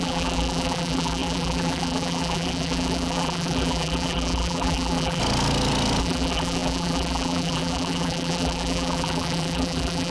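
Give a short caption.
SnowDog tracked snow machine's engine running under way across snow, a loud, steady drone.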